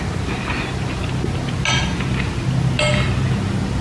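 Two light clinks of a metal fork against a plate, about two seconds and three seconds in, each with a brief ring.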